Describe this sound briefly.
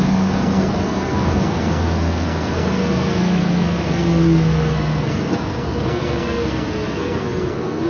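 Cabin sound of a MAN Lion's Classic city bus under way: its MAN E2876 straight-six CNG engine and ZF Ecomat 6HP504C automatic gearbox running with a steady rumble and a whine whose tones shift in steps as the load and gears change.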